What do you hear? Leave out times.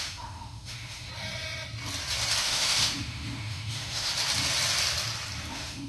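Robot tank's two small DC motors driving its tracks across a tile floor in short runs, a hissing, rattling whir.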